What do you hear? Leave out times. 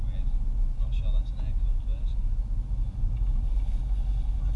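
Car interior noise while driving: a steady low rumble of engine and road, heard from inside the cabin.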